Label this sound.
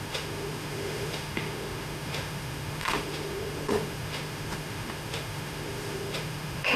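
bottle cap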